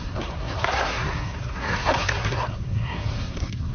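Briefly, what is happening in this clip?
Steady water noise, trickling and lapping around a boat, over a low rumble.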